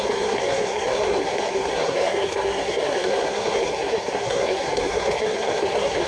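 Prolex electric mini food chopper running steadily, its blade whirring through onion pieces and thick sauce in the plastic bowl, with a constant hum and a rattle.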